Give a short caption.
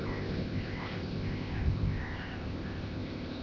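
Urban ambience held by a steady low hum from an idling engine.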